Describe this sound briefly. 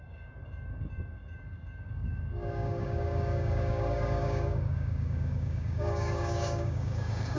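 A diesel locomotive's air horn sounds the grade-crossing signal as the train approaches: a long blast.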